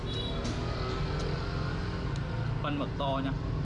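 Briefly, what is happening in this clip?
Steady road traffic rumbling past.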